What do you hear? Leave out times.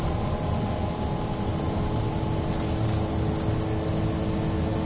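Steady low engine and road rumble of a long-distance bus, heard inside the cabin, with faint whining tones that drift slowly in pitch.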